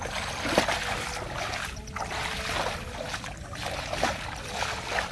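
Bare feet wading through shallow water and mud, with scattered small splashes and squelches. Steady wind rumbles on the microphone underneath.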